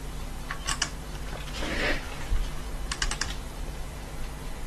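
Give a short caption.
Computer mouse and keyboard clicking in short bursts of several quick clicks, about a dozen bursts spread through, over a faint steady electrical hum.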